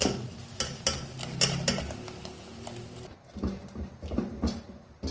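Spatula scraping and tapping around an aluminium saucepan as thickening white sauce is stirred fast to keep lumps from forming, a quick run of scrapes and knocks a few times a second.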